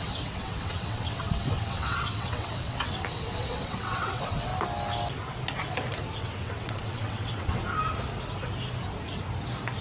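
Metal ladle stirring soup in an aluminium pot, clicking sharply against the pot a few times. Behind it, short bird calls every couple of seconds and a steady high insect buzz.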